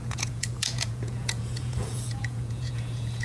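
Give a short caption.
Small, irregular clicks and taps of a plastic hook working rubber bands on a plastic Rainbow Loom's pegs.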